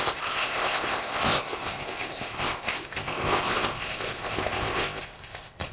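Clear plastic packaging bag crinkling and rustling as it is handled and opened to pull an item out, a steady run of small crackles that dies away near the end.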